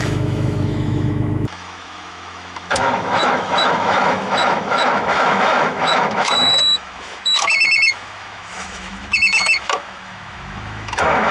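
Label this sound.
car starter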